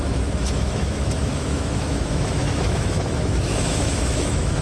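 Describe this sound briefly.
Truck's diesel engine running hard, heard from inside the cab along with road noise. The engine note shifts up and down in pitch a few times, with a thin high whine above it.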